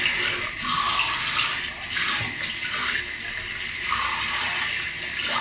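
Tap water running into a sink, with splashing now and then as shaving lather is rinsed off a face.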